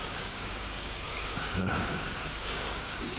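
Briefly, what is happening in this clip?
Outdoor ambience.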